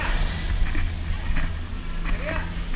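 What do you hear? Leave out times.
People's voices talking at a distance from the camera, over a steady low rumble from a handheld camera being carried while walking, with a few scattered clicks.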